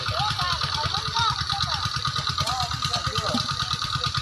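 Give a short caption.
A small engine running steadily with a fast, even pulse, under scattered distant voices of people talking.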